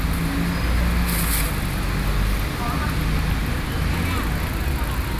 Taipei, Taiwan - in the park
Xinyi District, Taipei City, Taiwan